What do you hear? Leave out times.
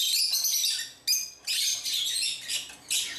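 African lovebirds chattering: a dense stream of rapid, high-pitched chirps, almost unbroken apart from a few short lulls.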